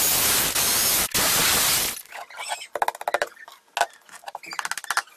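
Electric drill boring a hole into the wall at floor level for a plastic wall plug. It runs loud for about two seconds with a brief break and then stops. Quieter, irregular clicks and knocks follow.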